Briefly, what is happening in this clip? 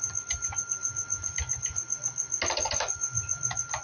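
Typing on a computer keyboard: scattered keystrokes.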